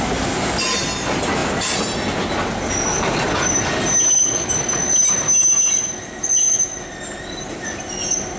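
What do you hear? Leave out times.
Diesel locomotive horn.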